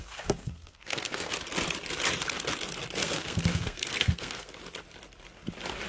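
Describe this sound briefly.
Bubble wrap and plastic packing crinkling and rustling in irregular spells as hands dig through it and pull it back, with short pauses and a few dull thumps.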